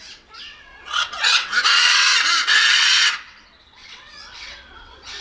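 A macaw gives a loud squawk about a second in, lasting about two seconds. Softer short calls follow.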